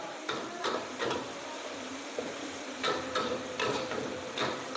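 Metal spatula scraping and clanking against a wok as diced meat is tossed in sizzling oil. The clanks come in uneven runs over a steady frying hiss.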